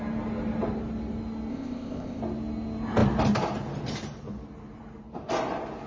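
Roll forming line for road crash barriers running with a steady motor hum, while its steel carriage travels on a ball screw. A burst of loud metal clanking comes about three seconds in, and another sharp clank about two seconds later.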